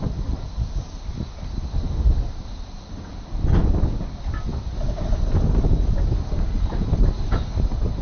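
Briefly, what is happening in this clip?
Replica Puffing Billy steam locomotive running slowly.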